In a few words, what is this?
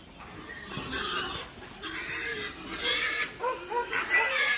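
pig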